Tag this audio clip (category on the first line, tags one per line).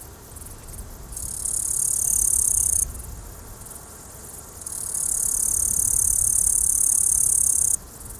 Soundscapes > Nature
Orthoptera
summer